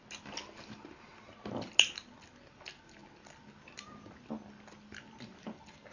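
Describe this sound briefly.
Close-up eating sounds: chewing and biting, with scattered short mouth clicks and smacks, while fried tilapia and rice are eaten by hand.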